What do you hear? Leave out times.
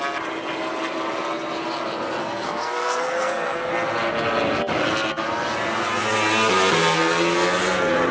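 MotoGP race bike engines, including a Yamaha YZR-M1, running hard on track.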